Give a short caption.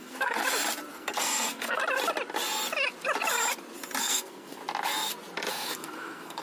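Small electric motor whirring in short, repeated bursts, about a dozen of them with brief pauses between.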